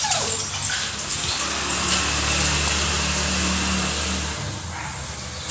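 A motor vehicle's engine passing, a low steady hum that swells from about one and a half seconds in and fades out near the end. A puppy gives a short falling whimper at the very start.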